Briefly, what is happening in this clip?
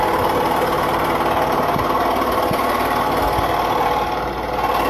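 Electric scroll saw running steadily, its blade moving up and down through a wooden puzzle blank as the pieces are cut out.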